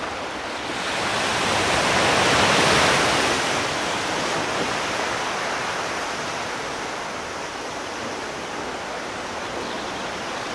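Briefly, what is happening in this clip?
Sea surf.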